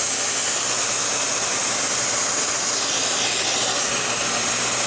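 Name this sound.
shop vacuum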